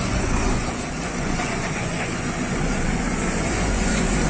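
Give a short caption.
JCB 3CX backhoe loader's diesel engine running.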